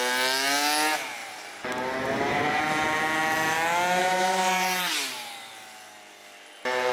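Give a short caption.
Honda Elite scooter's 72cc Polini two-stroke engine on a prototype S23 expansion pipe, ridden hard. It makes a high-pitched, rising rev in three long pulls.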